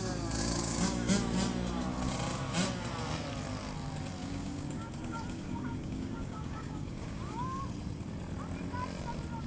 Soundscapes > Other
Supermoto Polish Championship - May 2025 - vol.8 - Racing Circuit "Slomczyn"
Recorded on TASCAM - DR-05X; Field recording on the Slomczyn racetrack near Warsaw, PL; Supermoto Championship. I got closed for this recording, near the racetrack entrance to take the sound in, you can hear it moving right to left.